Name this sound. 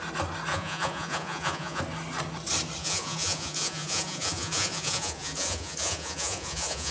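wooden spoon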